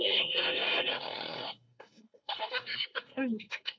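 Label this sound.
laughter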